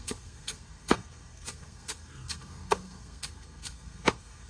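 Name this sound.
knocking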